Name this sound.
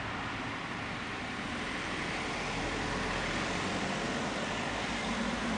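traffic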